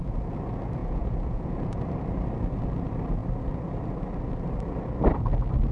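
Steady low rumble of a moving car's engine and tyres, heard from inside the car, with a sudden loud thump about five seconds in.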